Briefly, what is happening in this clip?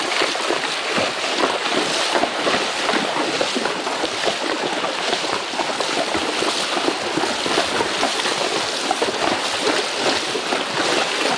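Horses wading through a shallow river, their hooves splashing steadily and irregularly through the water.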